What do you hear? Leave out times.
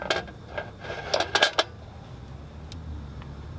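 Metal clinks and scrapes as a BMW E46 clutch pressure plate and disc are handled onto the flywheel over the alignment tool.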